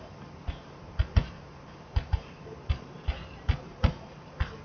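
Computer mouse clicking about a dozen times at an irregular pace, often in quick pairs of press and release, as a chart is dragged and panned on screen.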